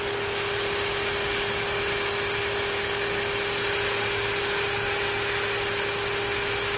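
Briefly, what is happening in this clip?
Pressure washer running steadily: the hiss of its water jet spraying over a constant motor whine.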